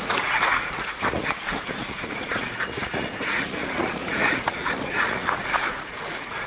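Water sloshing and splashing around a car swamped in deep water, with scattered knocks and bumps.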